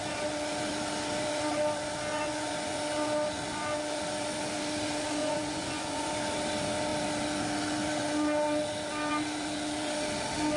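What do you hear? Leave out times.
CNC wood carving router running steadily, its spindle giving a constant whine over the hiss of the bit cutting flutes into wood.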